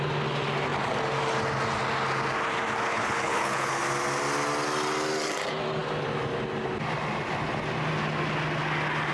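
BMW M4 engine note at freeway speed, under hard acceleration: its pitch rises steadily for about four seconds, then drops back to a steady drone. Road and wind noise run underneath.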